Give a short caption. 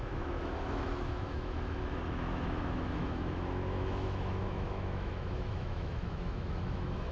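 Motorbike riding along a road: wind buffeting the microphone over steady engine and road noise.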